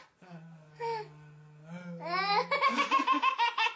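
A baby and a woman laughing together. A short laugh opens, then a low steady hum for about two seconds, then a long run of quick rhythmic laughter that starts with a rising glide.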